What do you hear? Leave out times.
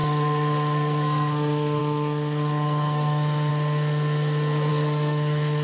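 Small rotary (Wankel) engine running steadily on a test stand: a loud, even buzz that holds a constant pitch.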